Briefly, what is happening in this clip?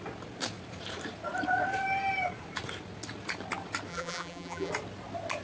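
Close-up eating sounds: wet chewing, biting and lip-smacking clicks as chicken curry is eaten by hand.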